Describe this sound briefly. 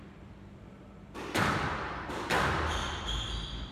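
Squash rally on an enclosed court.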